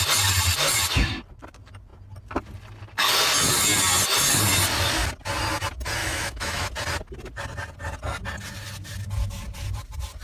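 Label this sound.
angle grinder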